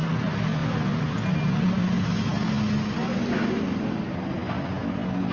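A steady low mechanical hum over a continuous noisy background, unchanging throughout.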